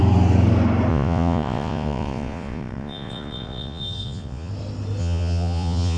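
Road traffic: a passing truck's engine is loudest at first and fades over about two seconds, then another vehicle's engine hum grows louder past the middle.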